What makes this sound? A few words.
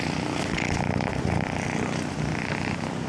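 cat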